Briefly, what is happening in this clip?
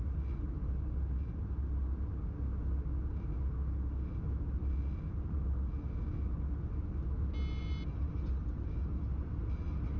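Steady low rumble inside a locomotive cab as a train runs along the line.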